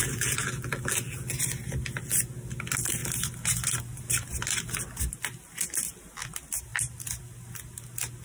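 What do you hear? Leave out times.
Thin kami origami paper faintly rustling and crinkling as it is folded and creased by hand, a stream of irregular soft crackles and taps.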